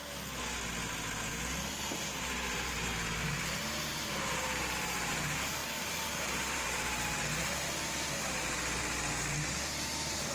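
Tractor diesel engine running steadily close by, its low drone pulsing slowly and evenly.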